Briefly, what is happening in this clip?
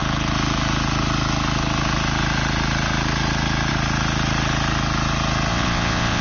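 Texas Alligator 9DPE power weeder's engine running steadily at a constant pitch while its rotary tines work through the flooded paddy mud.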